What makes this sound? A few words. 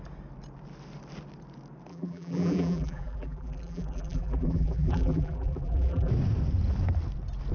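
wind noise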